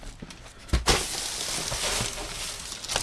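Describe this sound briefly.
Hands rummaging through a cardboard box of discarded items.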